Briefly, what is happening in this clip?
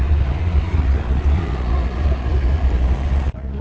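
Indistinct voices of people talking over a strong, steady low rumble, with the sound changing abruptly a few times.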